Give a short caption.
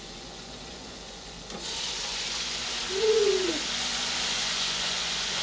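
Chicken pieces frying in an electric skillet with a ceramic-titanium pan.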